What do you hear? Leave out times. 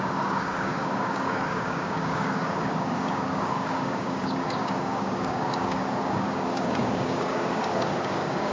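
Shoreline ambience.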